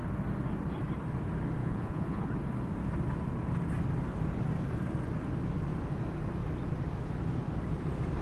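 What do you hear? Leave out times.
Steady road traffic noise from a busy city street, with vehicles running past continuously.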